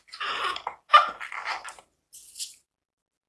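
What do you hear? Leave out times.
Gloved hands handling a phone's cardboard box, paper inserts and plastic sleeve: irregular bursts of crinkly rustling and scraping.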